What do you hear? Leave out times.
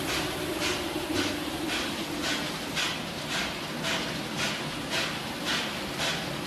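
Three-layer continuous nut roasting machine running.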